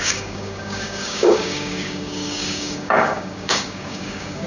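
Spice containers handled over a glass mason jar on a kitchen counter: about five light knocks and clicks as a paprika container is capped and set down and a salt container picked up, one knock with a short ring, and a soft rustle near the middle.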